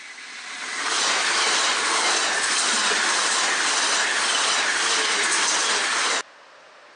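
Trenitalia electric passenger train passing close at speed. The rush of wheels and air swells over about a second into a steady loud roar with a regular clicking from the wheels, then cuts off abruptly near the end.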